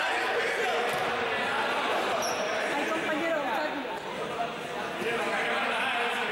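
Many young people talking over one another, with no single voice standing out, in a large echoing sports hall. A few short knocks or thuds sound now and then.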